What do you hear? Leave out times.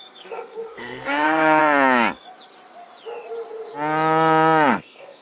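Cows mooing.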